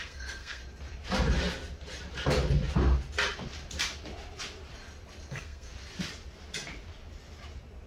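A series of handling knocks and rustles, the loudest about two and a half seconds in, as wires and plastic wire nuts are worked up into a ceiling fan's light kit housing; the knocks thin out to a few light clicks in the second half.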